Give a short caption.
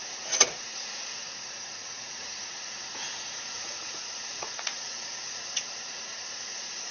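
Metal tools striking a rusted needle bearing in a motorcycle's suspension-linkage rocker: a few single knocks.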